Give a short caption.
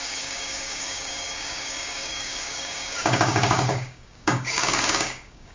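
Cordless screwdriver running steadily as it drives a screw through the woofer's rim into the subwoofer cabinet.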